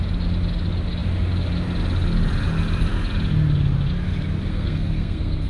成功國宅, Taipei City - In the Plaza
In the Plaza Community